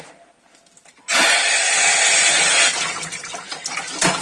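A kitchen tap turned on about a second in, water running into the sink, strongest for about a second and a half and then running on more quietly. A sharp clank sounds near the end.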